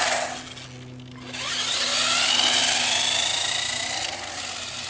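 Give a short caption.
Electric motor of an Xtreme Hobby XHC-100 RC car whining, its pitch rising and falling as the car speeds up and slows, with a loud hiss.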